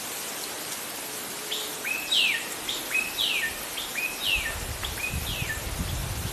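A bird calling over and over, about once a second, each call a short level note followed by a quick falling whistle. A low rumble comes in near the end.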